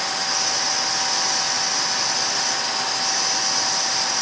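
Centre lathe running, its chuck and a mild-steel workpiece spinning, giving a steady machine whine with a high hiss.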